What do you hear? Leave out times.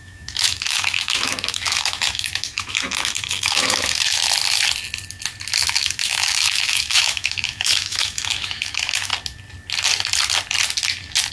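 A small shiny wrapper crinkling and tearing as it is worked open by hand, in runs of rustling with short pauses.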